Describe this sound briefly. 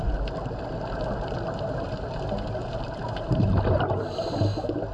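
Scuba breathing heard underwater through a regulator: about four short hissing inhales, with low bubbling exhales in between, over a steady underwater rumble and a faint steady hum.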